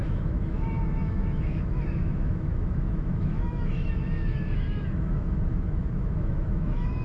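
Steady low rumble inside a Boeing 787-9's cabin, with high, wavering cries rising above it several times.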